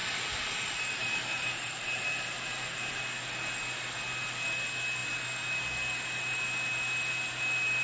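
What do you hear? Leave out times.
LG A9 cordless stick vacuum running steadily with a high-pitched whine while its crevice nozzle sucks dirt off a tiled floor.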